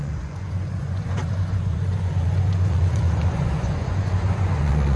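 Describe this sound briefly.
Dodge Durango R/T's 5.7-litre Hemi V8 running through Black Widow Neighbor Hater mufflers and 5-inch tips.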